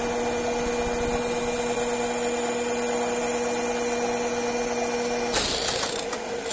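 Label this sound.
lathe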